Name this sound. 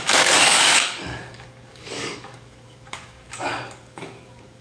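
impact driver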